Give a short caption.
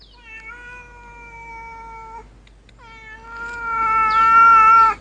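Siamese cat meowing repeatedly, about six long drawn-out meows.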